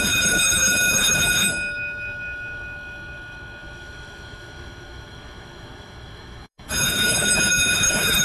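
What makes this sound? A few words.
bell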